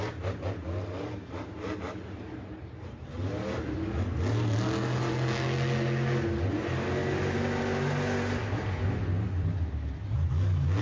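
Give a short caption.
Monster truck's supercharged big-block V8 revving hard in repeated bursts, the pitch climbing and dropping with each throttle stab and easing between them.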